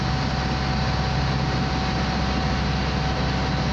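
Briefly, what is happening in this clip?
Water taxi's engine running steadily while under way: a loud, unchanging low drone with a thin steady whine above it, over a rushing hiss.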